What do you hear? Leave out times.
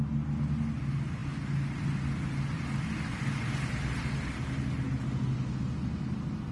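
Steady motorway traffic noise.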